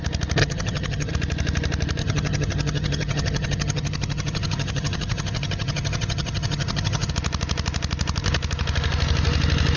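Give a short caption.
Small diesel engine driving an irrigation water pump, running steadily at a constant speed with a rapid, even beat.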